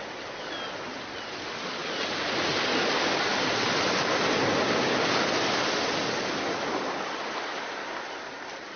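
Sea surf: a wash of wave noise that swells to a peak about halfway through and then dies away.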